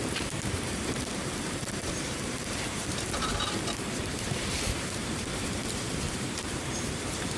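Wood campfire crackling with scattered sharp pops, over a steady rushing of a flowing river.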